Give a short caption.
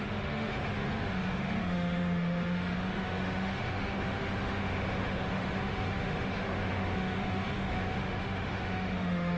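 1979 Scorpion Whip snowmobile's Cuyuna 440 two-stroke twin engine running under way. The engine note holds steady.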